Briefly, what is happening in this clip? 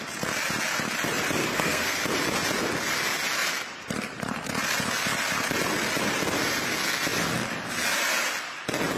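Mei Feng 208-shot fireworks cake firing shot after shot in a dense, near-continuous barrage.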